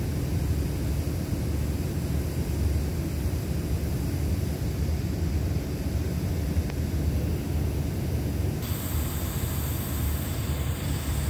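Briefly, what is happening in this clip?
Steady low drone of a diesel passenger train standing at the platform with its engines idling, with no breaks or sudden sounds.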